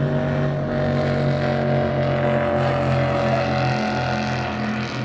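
Racing powerboats running at speed, a loud steady engine drone with a slight drop in pitch as they go by.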